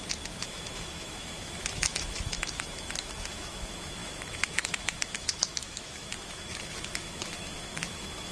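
A squirrel chewing a piece of fruit held in its paws: irregular small crisp clicks and crunches, busiest about two seconds in and again around five seconds in.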